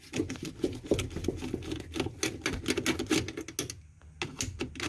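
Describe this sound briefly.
Rapid, irregular clicking and scraping of a hand tool undoing the 5.5 mm screws on the carbon brush holder of a washing machine's drum motor.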